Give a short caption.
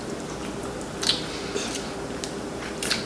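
People eating at a table: quiet chewing and mouth sounds, with scattered small clicks of chopsticks and fingers against bowls. A faint steady hum runs underneath.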